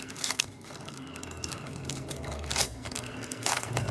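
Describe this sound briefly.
Plastic cellophane wrappers of Prizm baseball card packs crinkling and tearing as gloved hands rip them open.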